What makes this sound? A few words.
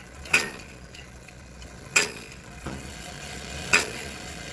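crane engine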